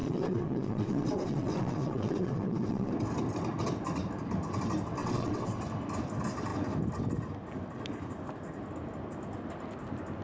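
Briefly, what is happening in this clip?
Southeastern electric multiple-unit train running past close by along the platform.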